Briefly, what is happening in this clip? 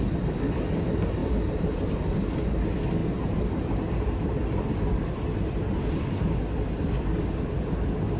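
Passenger train's steel wheels squealing against the rails on a curve, over the steady rumble of the rolling train.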